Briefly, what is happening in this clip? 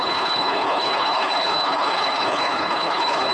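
Boeing 747's four jet engines at taxi power: a steady rushing hum with a thin high whine held on one pitch.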